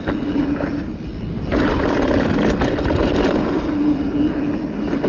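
Mountain bike rolling fast down a dirt singletrack: tyre noise on the dirt with the bike and camera mount rattling, over a steady faint hum. About one and a half seconds in, the rattling turns louder and harsher, a clattering stretch of almost two seconds, then eases back.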